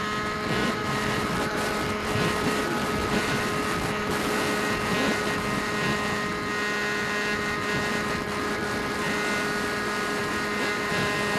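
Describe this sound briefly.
A radio-controlled model airplane's motor and propeller, heard from a camera on board.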